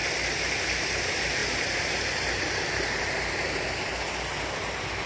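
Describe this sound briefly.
Creek water rushing steadily over rocks and gravel.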